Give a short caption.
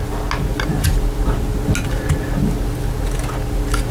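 Small plastic clicks and ticks as plastic opening picks are worked into the seam of an IKEA Tradfri button's plastic case to pry at a stiff hinge. About half a dozen sharp clicks are scattered through it.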